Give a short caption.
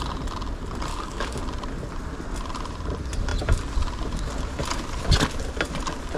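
Bicycle rolling over a rough trail: irregular clicks, ticks and rattles from the bike over a steady low rumble.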